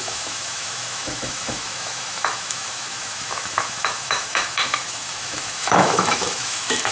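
Chopped onions and diced peppers sizzling steadily in hot butter and sunflower oil in a stainless steel frying pan. A wooden spoon clicks sharply against the plate and pan as the peppers are scraped in, and there is a louder burst of sizzling and stirring about six seconds in.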